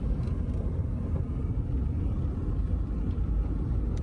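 Car moving along a dirt road, heard from inside the cabin: the engine and tyres make a loud, steady rumble.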